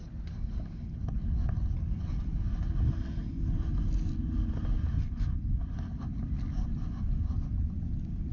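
Low, steady rumble of wind buffeting the microphone, with a few light clicks and taps from handling the fishing rod and line.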